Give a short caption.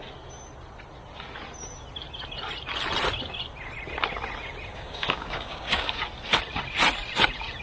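Scattered crackling, rustling and clicking of footsteps on wood-chip mulch and of a black plastic plant pot being handled and tipped to slide out a banana plant's root ball, over a faint steady low rumble.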